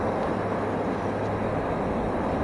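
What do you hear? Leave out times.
Surf breaking and washing up a sandy beach, a steady rushing wash.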